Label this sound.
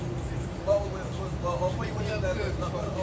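street traffic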